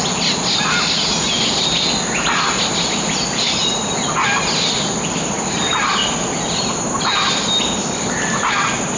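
A bird gives a short call about every second and a half, six times, over a steady high insect drone and low background noise.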